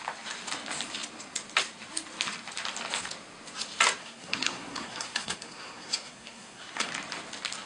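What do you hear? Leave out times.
Clear plastic sleeve pages of a banknote album crinkling as they are turned by hand, in a run of irregular rustles and short crackles.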